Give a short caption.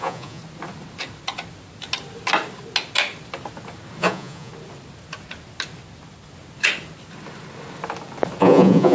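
Small plastic USB wall charger, its cable and its packaging being handled: clicks, taps and rustling.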